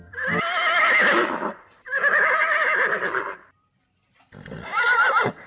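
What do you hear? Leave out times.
Horse whinnying: four neighs in a row, the first two long and the last two shorter, each with a quavering pitch.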